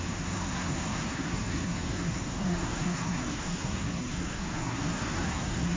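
Concept2 rowing machine's air-resistance fan flywheel whirring steadily under continuous rowing strokes, with a steady low hum.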